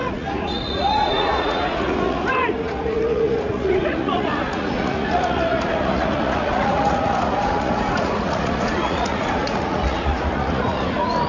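Pitch-side sound of a football match in play: players shouting and calling to each other across the field, scattered voices over a steady outdoor noise bed.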